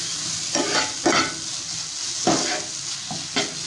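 A spatula stirring and scraping crumbled bread upma around a non-stick pan over a steady frying sizzle, with several separate scraping strokes.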